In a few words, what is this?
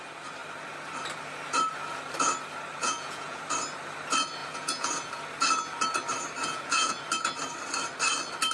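metal clinking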